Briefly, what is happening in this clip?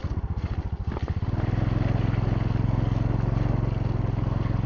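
Small Yamaha motorbike engine running as it is ridden slowly over a muddy, rutted dirt road.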